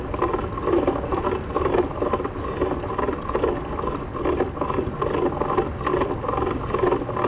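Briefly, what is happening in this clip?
Citi Bike rolling over city pavement, with a continuous dense rattle and road noise from the bike and the body-worn camera shaking.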